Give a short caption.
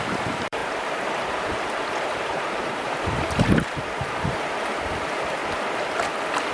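Shallow river running over stones, a steady rushing, with a few splashes and swishes of hands rinsing something in the water.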